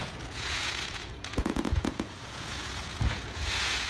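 Aerial fireworks bursting: a quick cluster of sharp bangs about one and a half seconds in, and another bang a little after three seconds, with a steady hiss between the bursts.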